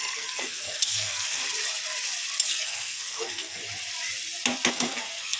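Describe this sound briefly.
Potato curry bubbling and sizzling in a kadai while a spatula stirs it.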